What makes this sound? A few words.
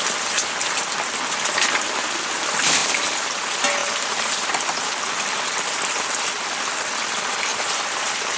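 running water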